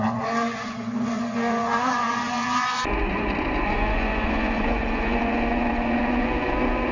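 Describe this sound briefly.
VW Golf GTI hillclimb race car's engine.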